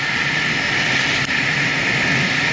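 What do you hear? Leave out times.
Onboard sound of a motorcycle moving through slow city traffic: engine running.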